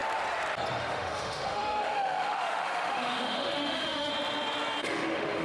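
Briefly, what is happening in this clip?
Basketball game in an arena: ball bouncing and crowd voices chanting and shouting throughout.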